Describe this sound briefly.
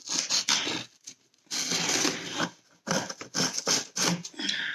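A knife slitting the packing tape along a cardboard box's seam: repeated scraping strokes of the blade through tape and cardboard.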